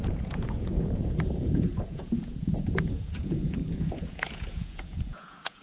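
Wind rumbling on the microphone, with scattered light clicks and taps from a baitcasting rod and reel being handled. The rumble drops away suddenly about four and a half seconds in.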